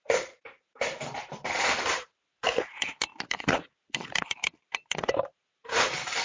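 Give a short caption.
A paperback book being handled close to the microphone: its pages and cover rustling and scraping in irregular bursts, with sharp clicks.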